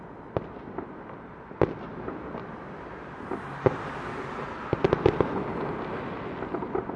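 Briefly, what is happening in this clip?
Fireworks going off: a string of sharp bangs and pops at irregular intervals over a steady rumble of bursts.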